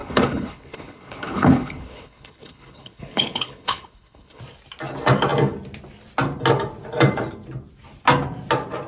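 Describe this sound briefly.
Wrench and metal fittings clinking and knocking in scattered sharp strikes as a 3/4-inch boiler drain valve is worked off and onto a steam boiler's drain pipe.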